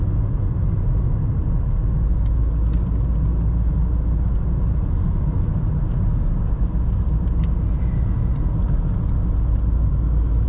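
Steady low rumble of a moving car heard inside its cabin: engine and tyre noise on the road, holding even throughout.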